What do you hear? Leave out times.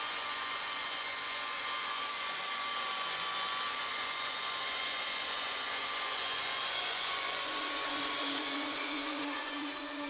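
Electric-motor-driven chain sawmill cutting lengthwise through a log, a loud, steady run with a high-pitched whine. The chain's cutting tips are badly ground, so it makes dust instead of chips.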